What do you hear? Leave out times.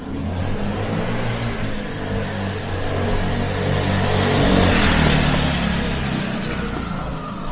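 A motor vehicle passing on the street.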